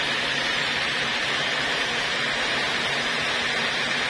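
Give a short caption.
Band sawmill running steadily, its blade cutting lengthwise through an acacia log.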